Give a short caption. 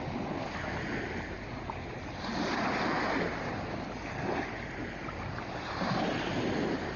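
Small waves lapping and washing up onto a sandy beach: a steady hiss of surf.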